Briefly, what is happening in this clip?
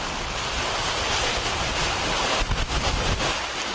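Wind buffeting the microphone over the rush of sea water under a Lagoon catamaran's bow trampoline as it sails at about nine knots.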